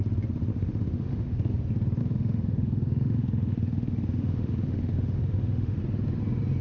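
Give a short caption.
Small motorcycle engine running steadily with a low, even pulsing hum.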